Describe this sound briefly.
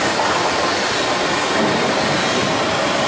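Forklift running as it drives forward carrying a drum grab on its forks: a steady, even mechanical noise with no clear pitch.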